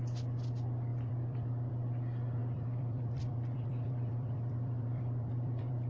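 A steady low mechanical hum, like a motor running, with a few faint clicks over it.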